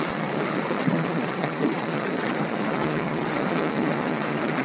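Steady rushing and splashing of water along the hull of a small boat under way.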